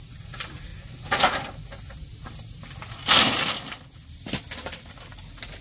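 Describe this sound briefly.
Insects trilling steadily at two high pitches, with a few scattered sharp knocks.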